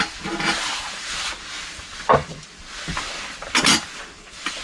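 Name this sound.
pouring water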